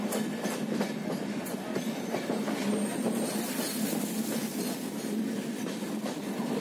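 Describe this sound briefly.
Passenger train coach running on the rails, heard from its open doorway: a steady rumble with frequent irregular clickety-clack clicks of the wheels over rail joints.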